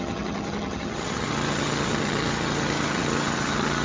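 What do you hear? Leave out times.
Engine of a homemade band sawmill running through a cut in a larch log.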